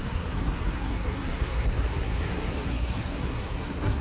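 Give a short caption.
Outdoor parking-lot ambience: a steady low rumble of road traffic and wind on the microphone.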